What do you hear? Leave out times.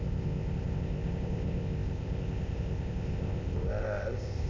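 Tugboat's diesel engine running steadily, a low even drone heard from the deck.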